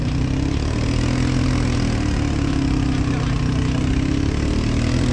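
An ATV engine running at fairly steady revs, its pitch wavering slightly. The sound drops away abruptly near the end.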